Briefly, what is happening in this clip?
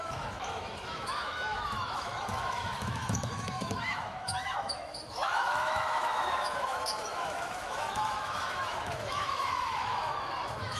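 Basketball game sounds on a hardwood gym court: a ball being dribbled and sneakers squeaking as players move, with voices calling out throughout.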